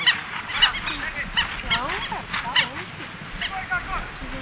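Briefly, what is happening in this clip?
Birds honking over and over in a dense series of short, bending calls, with the sharp knocks of galloping polo ponies' hooves on turf.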